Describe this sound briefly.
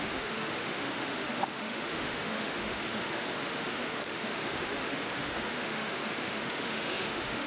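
Portable butane gas stove burner hissing steadily under a cooking pot, with a few faint small clicks of handling.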